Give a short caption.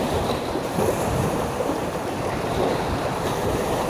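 Sea waves washing on the shore, with wind buffeting the microphone in low irregular thumps.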